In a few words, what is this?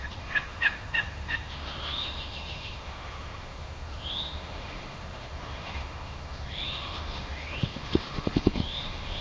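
turkey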